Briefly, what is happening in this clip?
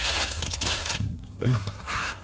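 Plastic wrapping and bubble wrap rustling and crinkling as packed items are handled.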